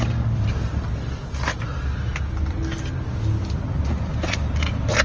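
A low steady rumble with a few light clicks and taps, handling noise around an open car door.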